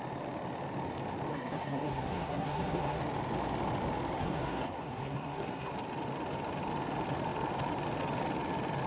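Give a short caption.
Live-steam model truck running under steam: its small steam engine and boiler make a loud, steady rush and hiss.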